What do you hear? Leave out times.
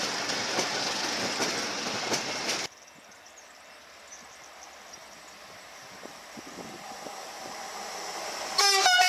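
Train horns sounded by passing trains, with the rumble of each train going by in between.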